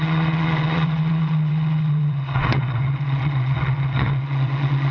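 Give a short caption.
Formula Basic single-seater racing car's engine running hard under load, heard onboard from behind the driver.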